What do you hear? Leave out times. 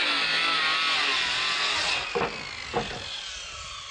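Handheld circular saw running and cutting through pressure-treated lumber for stair treads.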